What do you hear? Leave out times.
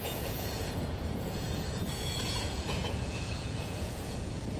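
Freight train of autorack cars rolling past at close range: a steady rumble of steel wheels on the rails.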